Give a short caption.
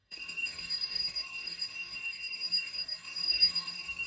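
Mechanical wind-up alarm clock ticking faintly.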